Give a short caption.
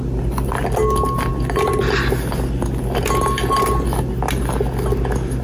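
Cubes of cold butter tipped from a glass bowl into a ceramic stand-mixer bowl: faint soft knocks and clicks as they drop, with a few brief ringing clinks of the glass bowl against the mixer bowl, over a low steady hum.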